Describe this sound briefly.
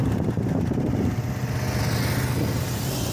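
Motorcycle engine running steadily while riding.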